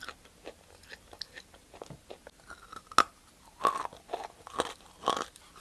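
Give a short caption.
Dry white clay being bitten and chewed.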